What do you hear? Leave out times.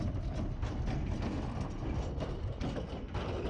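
Diesel engines of silage machinery running steadily: a Fiat 110-90 tractor hauling a silage trailer and a John Deere 6950 forage harvester, heard in several short shots.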